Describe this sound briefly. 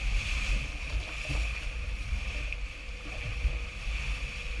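Wind buffeting the camera's microphone, an uneven low rumble, on a catamaran under sail, with a steady hiss above it.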